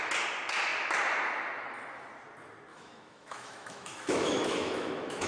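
Clapping dies away, then a celluloid table-tennis ball clicks a few times off the bats and table in a short rally. Loud applause breaks out just after, as the point is won.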